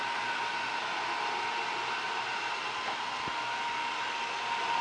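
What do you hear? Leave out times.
Roomba robot vacuum running on a tile floor.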